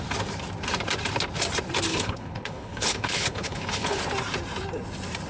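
Takeout bag and food packaging rustling and crinkling in irregular bursts as someone rummages through it.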